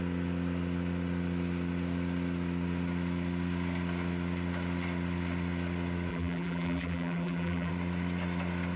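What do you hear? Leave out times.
Ventrac compact tractor's engine running steadily with its rough-cut mower deck working through brush and multiflora rose.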